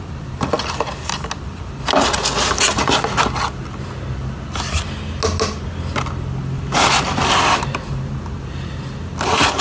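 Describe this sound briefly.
Hands handling and opening a small cardboard box: scattered taps, scrapes and a few sharp clicks.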